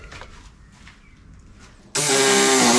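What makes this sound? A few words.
cordless drill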